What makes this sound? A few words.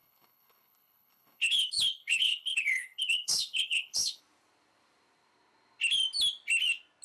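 thrush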